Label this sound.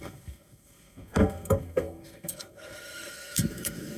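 tap and gas stove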